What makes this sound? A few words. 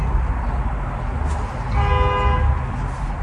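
car horn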